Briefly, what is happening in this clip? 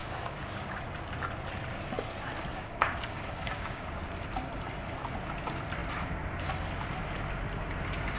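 Wet squelching of a bare hand mixing yogurt into spice-marinated chicken pieces in a metal pot, with a few short sharp clicks.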